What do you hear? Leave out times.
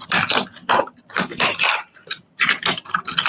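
Stiff plastic lure packaging being opened and handled: a run of irregular crinkling and clicking as a crankbait is worked out of its package.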